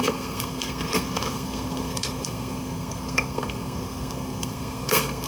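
Scattered clicks and taps of plastic toy packaging being handled and cut to free small figures, with one sharp, louder click about four and a half seconds in. A faint steady hum underneath.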